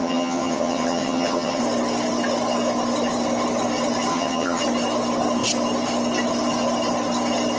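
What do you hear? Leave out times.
Aquarium filter pump running steadily: a constant hum with the sound of moving water.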